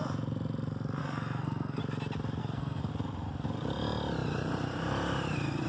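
Off-road trail motorcycle engines running and revving hard as riders climb a slippery muddy hill, with a rising, wavering rev about three and a half seconds in.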